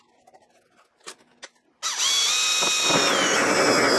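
Two faint clicks, then, about two seconds in, a cordless drill spinning a step drill bit in the antenna hole of a car's painted body panel. Its whine drops lower in pitch partway through.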